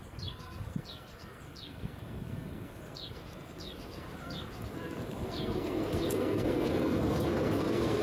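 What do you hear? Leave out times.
A train passes over the level crossing.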